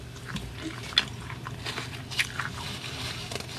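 A person biting and chewing a mouthful of food, with scattered short wet smacks and clicks of the mouth.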